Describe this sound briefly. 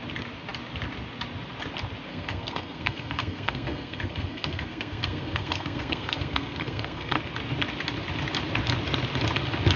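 Hornby OO gauge model APT train running past on the track.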